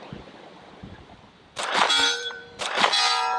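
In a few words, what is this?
pistol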